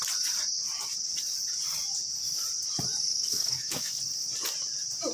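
Forest insects droning: a steady, high-pitched buzzing chorus, with light scattered clicks over it.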